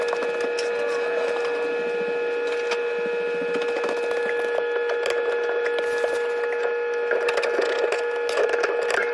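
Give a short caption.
Scattered light clicks and creaks of hands fitting and tightening plastic PVC sink drain pipes and slip nuts, over a steady hum.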